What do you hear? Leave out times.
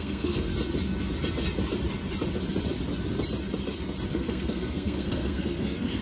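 Loaded limestone hopper cars of a freight train rolling steadily past at close range: a continuous rumble of steel wheels on rail, with clicking as the wheels cross rail joints.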